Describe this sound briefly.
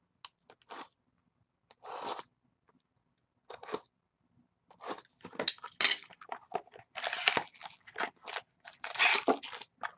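Cardboard hobby box and foil pack wrapping being torn open and crinkled by hand.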